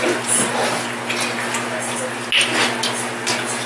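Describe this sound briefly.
Spoons clicking and tapping against plastic bowls as children eat.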